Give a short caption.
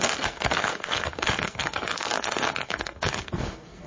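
Crinkly plastic-and-foil squishy packaging bag being handled and crumpled.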